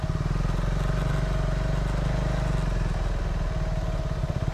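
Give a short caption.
KTM 390 Adventure's single-cylinder engine running at a steady, even level as the motorcycle is ridden.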